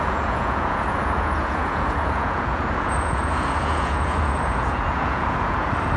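Steady hum of distant road traffic, an even wash of noise with a deep rumble underneath.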